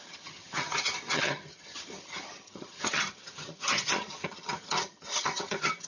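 Irregular metallic clinks and knocks as a metal exhaust guard grille is worked loose and lifted off a mower's muffler by hand.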